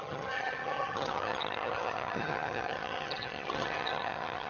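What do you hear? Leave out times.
Tennis balls being struck with rackets and bouncing on the court.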